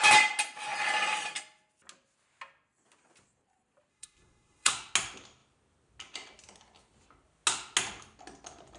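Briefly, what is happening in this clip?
Torque wrench and socket tightening the wheel lug nuts.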